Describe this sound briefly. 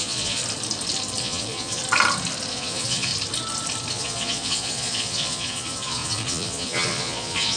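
Steady sizzle and fine crackle of stuffed eggplants frying in oil in a covered kadhai on a low flame.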